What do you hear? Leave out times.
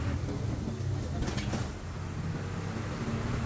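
Hino bus diesel engine running steadily under way, heard from inside the cabin at the front.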